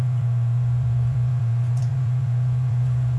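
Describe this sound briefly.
A steady low hum.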